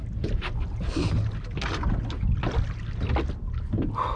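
Small boat drifting at sea: water slapping and knocking irregularly against the hull over a low steady rumble.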